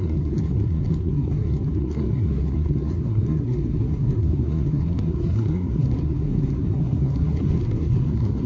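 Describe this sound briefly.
Cabin noise of a Boeing 777-300ER during its takeoff roll: its GE90 engines at takeoff thrust and the wheels on the runway, heard from inside the cabin as a loud, steady, low-pitched drone.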